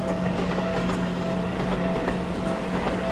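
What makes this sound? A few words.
train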